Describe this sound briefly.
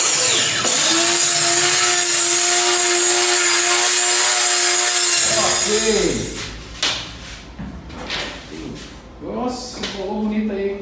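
Bosch handheld marble saw (serra mármore) fitted with a toothed wood blade, cutting through a sheet of marine plywood.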